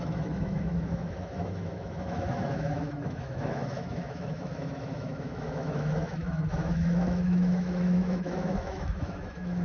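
Half-size electric go-kart driving off over concrete: a steady low hum from its sensored brushless drive motor, rising slightly in pitch as it picks up speed, over tyre rumble. A brief thump near the end.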